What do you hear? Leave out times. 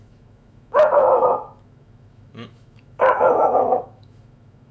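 A man imitating a dog barking with his voice.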